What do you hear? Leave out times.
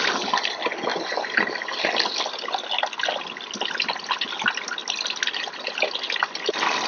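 Running water splashing steadily during a hair wash at a basin, as in a water-circulation head spa.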